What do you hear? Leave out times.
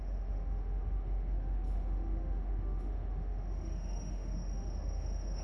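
V/Line passenger carriages at the platform with a steady low rumble and a thin, high wheel squeal.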